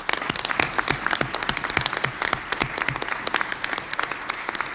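An assembly of seated delegates applauding: many hands clapping at once, loudest in the first couple of seconds and easing a little after that. It is the applause for a vote just announced as unanimously adopted.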